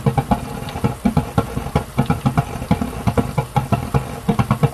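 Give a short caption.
Thick sweet-and-sour sauce with pork simmering in a frying pan, bubbling in rapid, irregular low pops over a steady hum.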